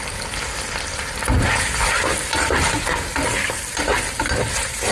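Sliced onions frying in oil in a pressure cooker pan, a faint sizzle. From about one and a half seconds in, a spatula stirs them with irregular scraping strokes against the metal.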